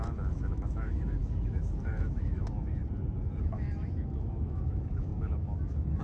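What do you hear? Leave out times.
Steady low rumble inside an Airbus A350 cabin on the ground after landing, with indistinct passenger voices murmuring over it.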